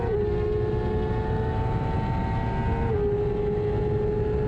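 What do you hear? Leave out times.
Racing motorcycle engine heard from onboard at high rpm, its pitch climbing and falling as the bike accelerates and slows through the corners, with a few sudden steps in pitch. A steady rush of wind noise lies underneath.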